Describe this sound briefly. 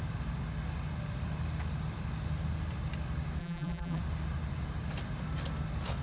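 A tractor engine idling with a steady low hum.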